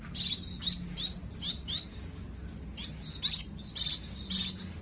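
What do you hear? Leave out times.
Small aviary finches chirping.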